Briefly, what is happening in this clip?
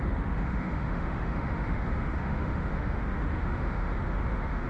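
Steady road noise of a car cruising at highway speed: tyres on the road surface with the engine running underneath, strongest in the low end and unchanging throughout.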